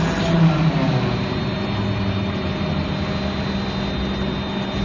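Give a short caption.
Foundry moulding machine and conveyor chain line running, a steady mechanical hum with one constant tone.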